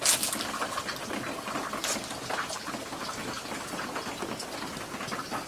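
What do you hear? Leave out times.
Meltwater from thawing snow trickling and gurgling, with scattered sharp drips.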